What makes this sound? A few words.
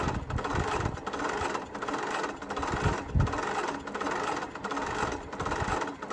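lawnmower engine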